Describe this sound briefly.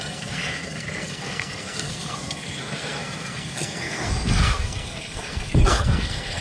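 Water trickling and lapping around a small fishing boat over a steady low hum.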